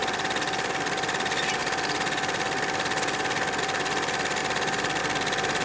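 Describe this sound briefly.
A steady, machine-like hum with a held mid-pitched tone that does not change.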